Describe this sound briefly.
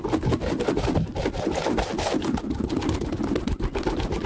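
A squishy ball covered in soft rubbery strands rubbed and squeezed rapidly right against the microphone: a dense, continuous scratchy crackle of many tiny clicks.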